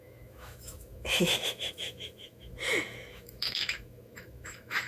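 A plastic bottle cap batted about by a cat, clicking and clattering on a wooden floor; the sharpest clicks come about three and a half seconds in. Two short breathy sounds, falling in pitch, come before it.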